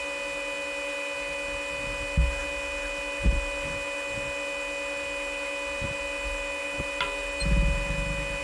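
Steady electrical hum made up of several fixed tones, some of them high-pitched. Two short low thumps come about two and a half and three and a half seconds in, and a faint low rumble comes near the end.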